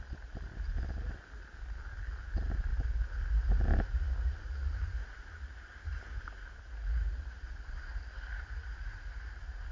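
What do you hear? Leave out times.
Wind rumbling on an action camera's microphone as the wearer slides down a packed-snow slope, with a steady hiss and occasional scrapes and clicks from the snow.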